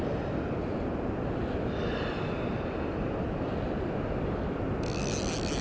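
Ryobi Smurf 1000 spinning reel being cranked to work a squid jig, a steady mechanical whirr of its gears. About four and a half seconds in, a brighter hiss comes in suddenly.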